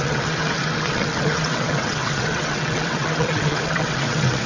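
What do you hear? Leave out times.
Steady rush like running water, with a low steady hum beneath it, unchanging throughout.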